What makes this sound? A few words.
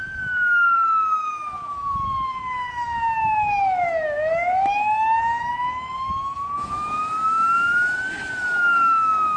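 siren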